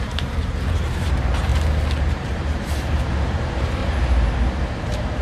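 Steady low mechanical hum with a few light clicks and knocks, a cluster just after the start and single ones around the middle and near the end.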